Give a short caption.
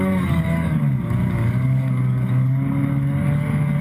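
Stand-up jet ski's engine running hard under way, with spray and water rushing past the hull; its pitch dips briefly a few times as the throttle eases and comes back.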